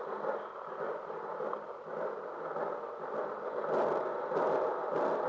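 Street hubbub of a marching brass band procession, a steady noisy rustle of the marchers and crowd, with evenly spaced drum beats about every half second in the second half.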